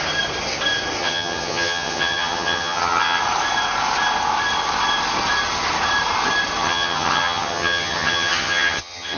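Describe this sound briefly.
Matteuzzi truck-tyre buffing machine spinning a tyre while its rasp grinds the old tread.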